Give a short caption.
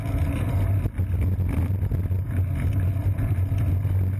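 Loud, steady low rumble of road vibration and wind picked up by a bicycle's seat-post-mounted GoPro Hero 2 as the bike rolls through city traffic, with car and taxi noise mixed in.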